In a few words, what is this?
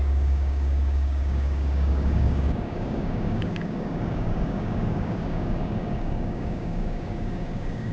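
rumble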